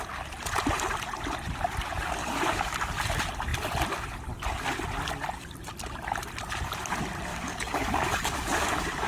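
Shallow water in a flooded rice field sloshing and splashing irregularly, many small splashes close together, as the water is worked through by hand while fishing.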